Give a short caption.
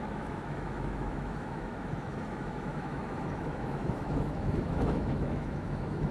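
Steady low engine drone with a constant low hum, holding level throughout.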